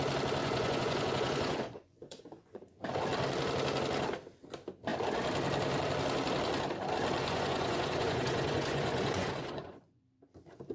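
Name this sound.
sewing machine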